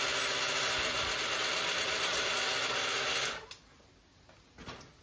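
Electric air pump running as a football is inflated through a needle in its valve, a steady motor hum with airy hiss that cuts off suddenly about three and a half seconds in. A few faint clicks follow.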